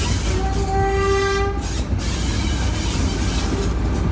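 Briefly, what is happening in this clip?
Heritage diesel locomotive hauling a train, heard from aboard the coach: a steady low rumble of the engine and the wheels on the track with scattered clicks.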